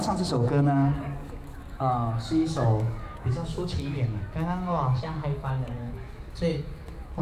Arts Park - Taipei EXPO Park - Walking through the park
Walking through the park, Environmental sounds, Traffic Sound, Aircraft flying through, Tourist, Clammy cloudy, Binaural recordings, Zoom H4n+ Soundman OKM II
Zhongshan District, Taipei City, Taiwan, 10 February 2014